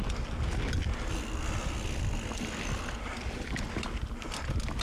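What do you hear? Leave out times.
Wind buffeting a GoPro's microphone on a mountain bike ridden over dirt singletrack, with tyre noise on the dirt and frequent clicks and rattles from the bike over bumps.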